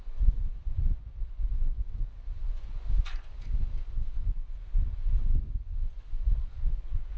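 Gusty wind buffeting the microphone: a loud, low rumble that keeps rising and falling.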